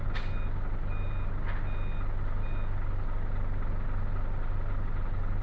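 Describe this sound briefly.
Hino truck's diesel engine idling steadily, heard from inside the cab as an even low hum.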